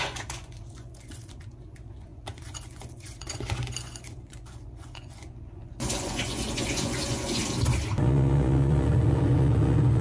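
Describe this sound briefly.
Kitchen sounds.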